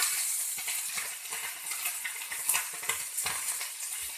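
Small fish frying in hot oil on a flat tawa, with a steady sizzle. A flat spatula scrapes and knocks irregularly against the pan as the fish are pushed and turned.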